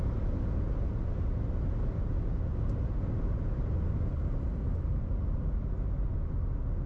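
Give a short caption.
Alpina XD3's quad-turbo 3.0-litre straight-six diesel running flat out at high speed, mixed with a steady rush of wind and tyre noise and no rise or fall in pitch.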